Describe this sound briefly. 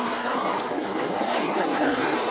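Steady background chatter of several people talking at once, with no single voice standing out.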